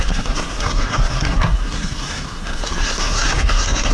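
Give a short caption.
Electric mountain bike ridden along a dirt singletrack strewn with dry leaves and twigs: tyres crunching over the litter, the bike knocking and rattling over bumps, and wind rushing on the microphone.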